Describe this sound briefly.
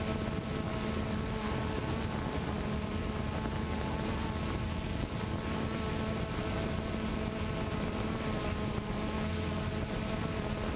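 Steady motor and propeller noise from the aircraft carrying the camera, mixed with wind rushing over the microphone.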